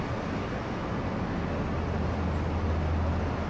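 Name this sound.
background noise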